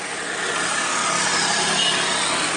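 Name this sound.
excavator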